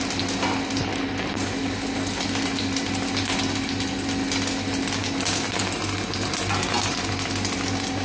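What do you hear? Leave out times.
Custard-soaked bread slice frying in butter and oil on a dosa tava: a steady sizzle with scattered small pops.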